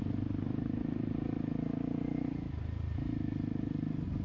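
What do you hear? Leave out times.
Motorcycle engine running steadily under way, dropping briefly in pitch and level a few times as the throttle is eased or a gear changes, with a few sharp clicks and clatters.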